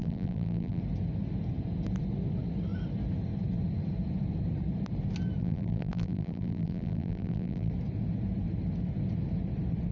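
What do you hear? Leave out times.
Steady low rumble of engine and airflow noise inside the cabin of an Airbus A320-family airliner descending on approach.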